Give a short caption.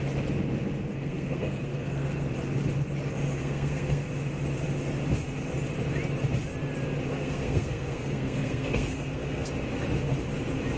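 Cabin sound of a DR2800 diesel multiple unit's powered car under way: a steady drone from the underfloor diesel engine over the rumble of wheels on rail. Heard from a seat some way from the engine, so the engine sounds fairly subdued.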